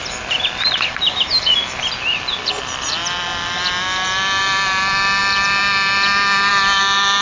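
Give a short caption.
Motor and propeller of a radio-controlled model airplane, a steady buzzing whine. It grows louder as the plane flies low past.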